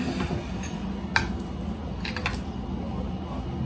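A few light clicks of a metal spoon against a ceramic bowl and plate while green chutney is scooped: one sharp click about a third of the way in, then two or three close together a little past halfway, over a faint steady room hum.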